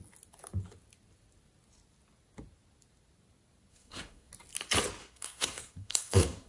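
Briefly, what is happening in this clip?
Fingers pressing and poking into glossy slime, giving irregular sticky pops and crackles in short clusters with quiet gaps between.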